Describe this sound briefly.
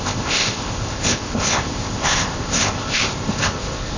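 Pencil scratching on paper in short, irregular strokes, some in quick runs, sketching a row of curved V shapes.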